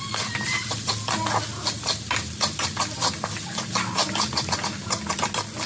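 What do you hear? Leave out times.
Wooden spatula scraping and knocking against a metal pan as rice is stir-fried.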